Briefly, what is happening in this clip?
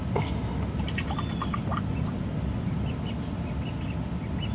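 Welsh Harlequin ducklings peeping.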